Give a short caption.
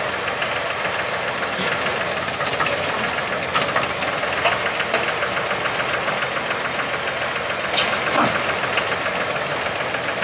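Tractor's diesel engine idling steadily.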